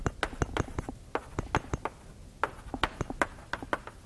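Chalk writing on a blackboard: a quick, irregular run of sharp taps as the strokes are made.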